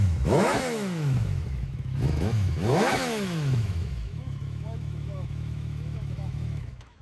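Motorcycle engine revved hard twice, the pitch rising and falling back each time, then idling steadily before it stops suddenly about a second before the end.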